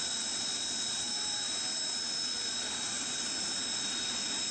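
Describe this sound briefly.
Turbofan engines of Blue Impulse Kawasaki T-4 jet trainers running while the jets stand parked on the ramp: a steady rushing noise with high, unchanging whine tones.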